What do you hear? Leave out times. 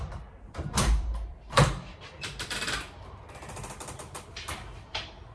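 Knocks, clicks and quick rattling runs from a large inward-opening window being swung open and someone clambering up onto its sill.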